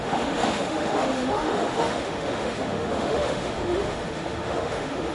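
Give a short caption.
Floodwater sloshing and splashing as people wade through it, pushing a loaded cargo tricycle with its wheels in the water.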